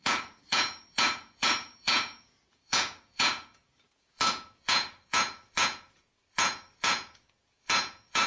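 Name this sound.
hammer on anvil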